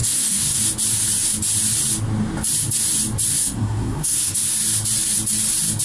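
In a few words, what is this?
spray gun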